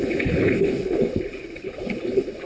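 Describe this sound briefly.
Muffled water sloshing and gurgling picked up by a camera held underwater.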